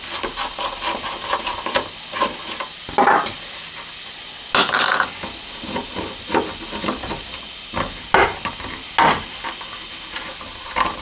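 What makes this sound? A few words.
hand saw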